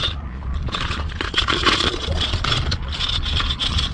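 Hard plastic fishing lures clicking and rattling against each other and the sides of a clear plastic tackle box as it is rummaged through, over a steady low rumble of wind on the microphone.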